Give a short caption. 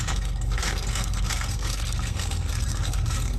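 Thin plastic toy bag crinkling and crackling as hands tear it open and pull out a small toy car. A steady low hum runs beneath.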